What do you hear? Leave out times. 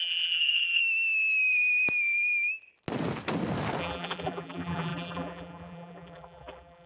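Whistling ground firework going off: a short burst.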